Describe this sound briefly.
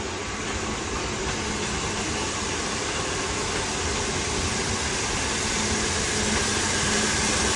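BR Standard Class 9F 2-10-0 steam locomotive 92214 running tender-first into a station with its coaches. It makes a steady rushing rumble that grows louder as it draws close and passes alongside.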